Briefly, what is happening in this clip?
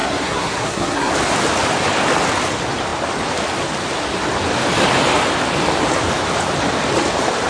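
Sea waves washing onto a beach.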